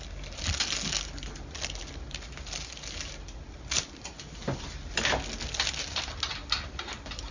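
Irregular rustling and crinkling as a kitten bats and grabs at a feather teaser toy, its paws scuffing on a fleece cat tree.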